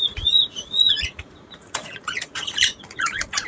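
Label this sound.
budgerigar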